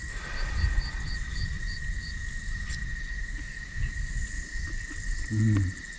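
Evening insects keep up a steady high-pitched drone. A quick run of about seven short high chirps comes between half a second and two seconds in. A low rumble runs underneath, and a brief low hum comes about five and a half seconds in.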